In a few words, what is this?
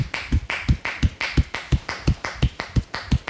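head massage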